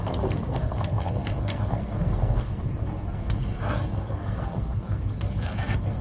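Chicken curry boiling in an iron karahi over a wood fire, with many sharp pops and crackles, dense at first and thinning out. A ladle stirs and scrapes in the pan in the second half.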